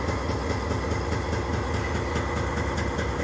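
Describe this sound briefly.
Diesel locomotive engines running close by with a steady heavy throb, plus two short sharp clicks early on.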